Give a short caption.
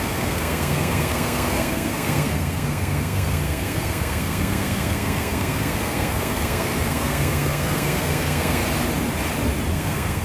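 Mercedes-Benz OF-1721 city bus's diesel engine running at high revs while the bus stands still.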